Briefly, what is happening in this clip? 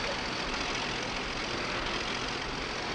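Heavy truck running steadily with a rough, noisy engine sound on an old, hissy film soundtrack.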